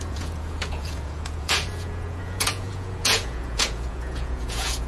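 Mesh top dust filter of a Fractal Meshify 2 XL PC case being set down and pressed into place by a gloved hand: a handful of sharp clicks and taps, one a short scrape near the end, over a steady low hum.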